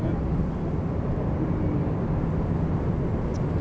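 Jet airliner cabin noise: a steady low drone.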